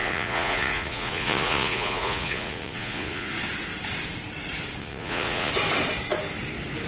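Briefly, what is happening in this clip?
Multihead weigher running with gummy candy: candy clattering over the stainless steel pans into the hoppers and the hopper gates clacking open and shut, a dense, continuous rattle of clicks and knocks.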